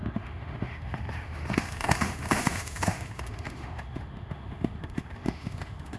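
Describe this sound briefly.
A horse running across a soft, muddy grass paddock, its hooves thudding on the turf.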